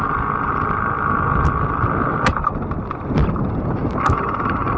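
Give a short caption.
Fat-tire electric bike being ridden on asphalt: a steady whir from the motor and tires over a low rumble, with scattered sharp knocks and clicks from bumps.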